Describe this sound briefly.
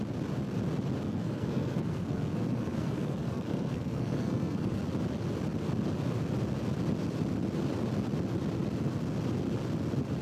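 Steady drone of an aircraft engine with wind rushing past, heard from inside the aircraft's cabin.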